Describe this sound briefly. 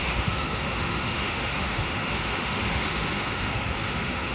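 Steady jet noise from parked jet aircraft on the apron.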